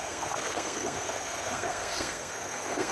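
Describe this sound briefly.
Shallow rocky stream flowing steadily, with faint splashes of feet wading through the water.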